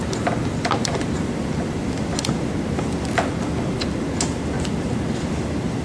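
A few light clicks and taps of hard plastic as hands handle the removable muscle pieces of an anatomical leg model: four short clicks, the first and loudest about a second in, over a faint room hiss.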